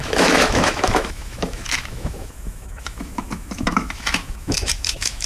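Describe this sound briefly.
Handling noise from a handheld camera being grabbed and moved about.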